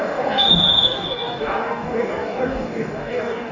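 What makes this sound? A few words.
whistle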